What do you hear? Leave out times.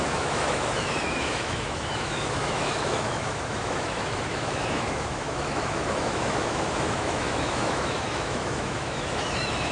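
A steady wash of surf-like water noise, with a low steady hum beneath it and a few faint short high chirps now and then.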